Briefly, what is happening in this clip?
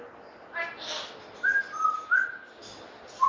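African grey parrot calling: a quick run of short, sharp sounds.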